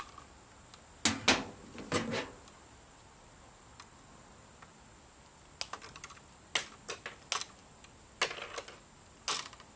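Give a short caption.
Wire cutters snipping 14/2 house wire to length: irregular sharp clicks and snaps in three clusters.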